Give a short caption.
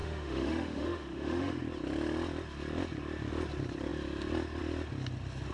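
Honda CRF230 dirt bike's single-cylinder four-stroke engine running at low revs, the throttle rising and falling as the bike picks its way over rocks and roots. Clattering and scraping from the bike over the rough ground runs through it.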